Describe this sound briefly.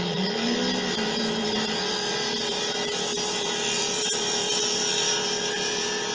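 Hollowing tool cutting inside a spinning algarrobo wood vase on a lathe, a steady loud hiss of wood being shaved.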